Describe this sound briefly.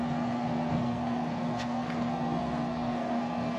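Outdoor air-conditioner condenser running: a steady, loud hum with constant fan air noise. Scattered short rustles and taps from foam pipe insulation being handled and fitted around the refrigerant line.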